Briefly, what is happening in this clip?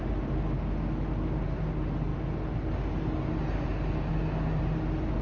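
The last notes of the door-warning chime.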